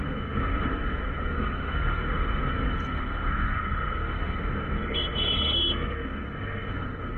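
Motorcycle riding with steady engine and wind noise. About five seconds in, a buzzy electric horn beeps twice, a short blip then a longer blast of about half a second.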